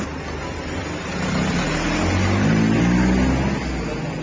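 A motor vehicle engine running, growing louder and higher in pitch about two seconds in, then easing back after about three and a half seconds.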